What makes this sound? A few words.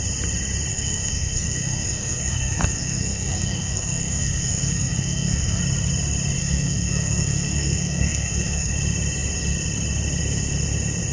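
insects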